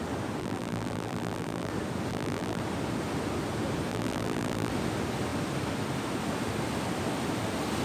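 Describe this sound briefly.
Sea surf washing in over a rocky shoreline, a steady rushing noise with no distinct breaks.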